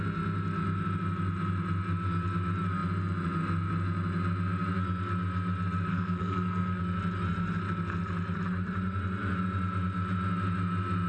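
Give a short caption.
DJI Phantom quadcopter's electric motors and propellers buzzing steadily in flight, heard close up from the GoPro mounted on the drone.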